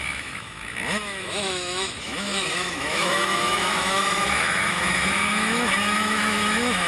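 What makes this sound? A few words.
dirt bike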